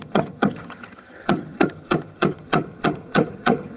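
Hammer driving a nail through aluminum fascia, a run of sharp even strikes about three a second, with a short pause about half a second in before the strikes resume.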